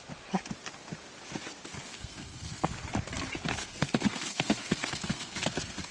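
Hoofbeats of a horse going round in circles on packed dirt: a run of quick strikes that grows louder and denser about two seconds in.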